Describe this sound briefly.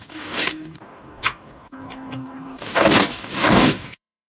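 A run of short handling sounds from household gadgets.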